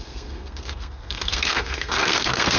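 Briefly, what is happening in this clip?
Plastic packet of sliced prosciutto being torn open by hand, the film crinkling, in two spells.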